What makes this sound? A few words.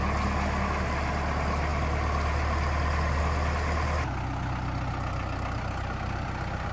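backhoe engine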